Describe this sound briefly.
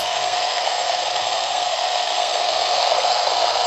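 A Yaesu handheld radio tuned to 400 MHz playing steady hiss and static through its speaker, the RF noise it is picking up on that frequency.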